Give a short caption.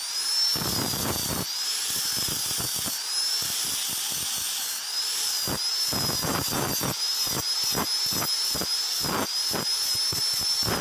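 Handheld electric angle grinder with an abrasive disc grinding a steel cleaver blade: a high motor whine that dips and wavers in pitch as the disc bites into the steel, steadier while the blade is briefly lifted away, with frequent clicks and knocks from the blade against the disc and plank.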